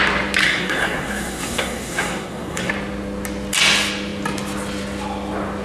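Light clicks, taps and scratches of a pencil and compass on paper over a wooden table, with a sharper knock about three and a half seconds in.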